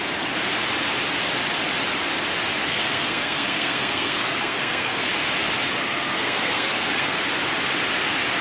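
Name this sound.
dam spillway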